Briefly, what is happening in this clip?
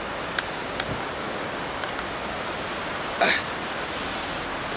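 Steady rushing of the swollen Tronto river flowing under a bridge.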